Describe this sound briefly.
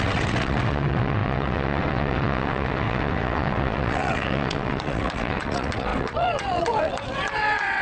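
Explosive demolition charges going off on a highway bridge.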